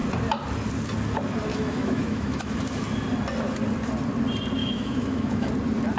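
Steady sizzling and hum of a street-food egg stall, with a few sharp clinks of a metal spoon against the enamel serving plate as green masala is spooned onto the omelette; the sharpest clink comes just under half a second in, another near the end.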